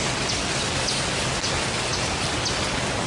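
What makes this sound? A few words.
macaw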